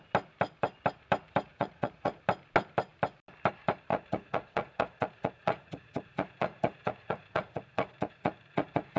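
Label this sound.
cleaver chopping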